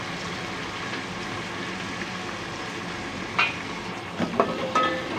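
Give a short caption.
Sliced onions sizzling in hot oil in a metal pot, a steady frying hiss.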